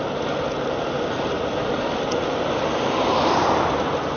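Steady road noise of a vehicle driving along a street, a rumble and hiss that swells briefly a little over three seconds in and then fades back.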